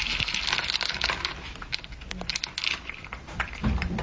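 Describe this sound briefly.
A cat eating dry kibble from a plastic bowl: close, rapid crunching and rattling of the pellets in irregular runs, with short breaks.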